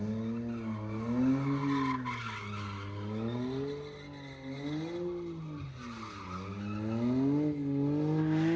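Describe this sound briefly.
A car drifting.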